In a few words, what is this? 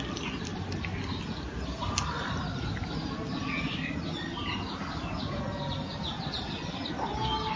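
cat eating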